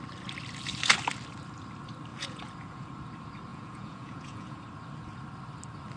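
Lake water sloshing and dripping as a nylon cast net is hauled up and gathered by hand by a man wading waist-deep, with one sharper splash about half a second in.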